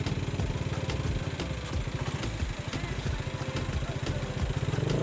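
Scooter engine idling with an even putter, then revving up near the end as it pulls away.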